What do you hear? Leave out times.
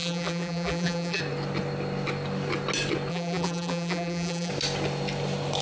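Light, irregular clinks and taps of utensils against dishes, a few of them sharper knocks, over a steady low hum.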